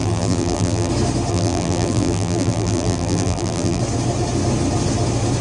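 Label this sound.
car engine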